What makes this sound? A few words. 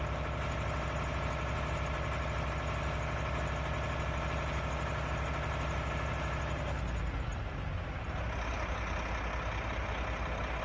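diesel engine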